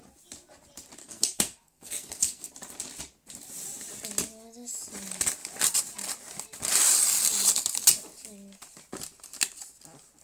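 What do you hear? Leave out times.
Wrapping paper being torn by hand off a gift box, in repeated irregular rips and crinkling rustles.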